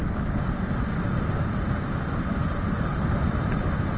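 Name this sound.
bicycle wind noise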